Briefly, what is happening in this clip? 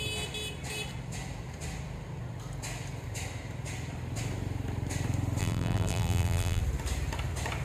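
Motor engines, most likely motorbikes, rumbling past in three waves that rise and fade, with frequent light clicks and knocks over the top.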